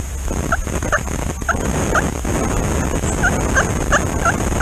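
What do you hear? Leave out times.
Wild turkey calling.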